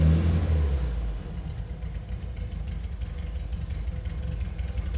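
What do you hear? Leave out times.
Air-cooled VW Type 1 flat-four engine, about 2 litres (90.5 mm bore × 78.5 mm stroke) with a W130 camshaft and Weber 48 IDA carburettor, running through a stainless Sebring-style exhaust.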